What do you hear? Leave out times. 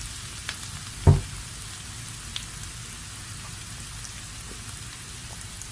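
Minced meat and chopped onions sizzling in a frying pan, a steady high hiss.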